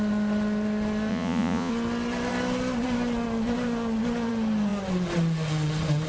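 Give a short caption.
Osella CN2 sports-prototype's two-litre racing engine running at high revs, heard from on board in the open cockpit.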